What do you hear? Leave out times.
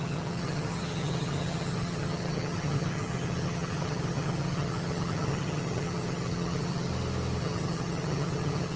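Vans RV-10's piston engine and propeller droning steadily, heard from inside the cockpit.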